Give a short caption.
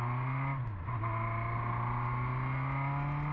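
Honda CB600F Hornet's inline-four engine through an Atalla 4x1 aftermarket exhaust, accelerating hard from a pull-away.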